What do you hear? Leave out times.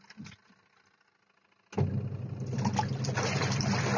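Top-loading washing machine.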